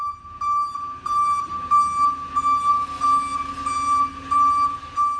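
Ambulance warning beeper sounding a high tone that pulses about one and a half times a second, over a low engine rumble.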